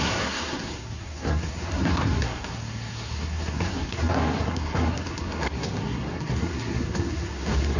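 Rear-loader garbage truck running at idle, a steady low hum, while plastic wheeled trash carts are tipped into its hopper by the rear lifter. About six bangs and clatters of carts and lids striking the truck, the loudest about two and four and a half seconds in.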